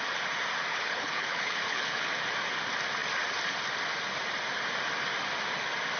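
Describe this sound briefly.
Sea waves washing ashore: a steady rushing hiss that swells and eases.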